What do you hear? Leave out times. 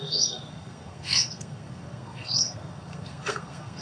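A small bird chirping faintly.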